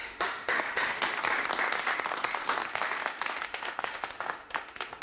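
A group of people applauding, a dense patter of hand claps that builds within the first second and thins out near the end.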